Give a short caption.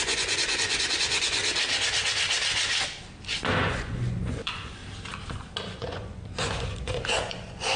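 Snap-off utility knife blade drawn through thick leather on a plastic cutting board.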